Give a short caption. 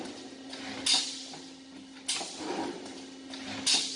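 Ladder-type brick force wire mesh welding machine running.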